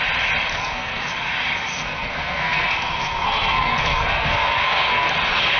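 Airbus A320 jet engines running at taxi power: a steady rush with a held whine, growing a little louder about three and a half seconds in as the airliner turns toward the listener.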